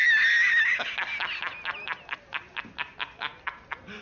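A man laughing hard: a high drawn-out shriek of a laugh for about a second, then a rapid run of 'ha-ha-ha' pulses, about five a second, that die away.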